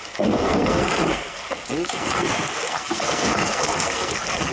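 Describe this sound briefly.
Kayak moving down a shallow creek, with water rippling and splashing against the hull.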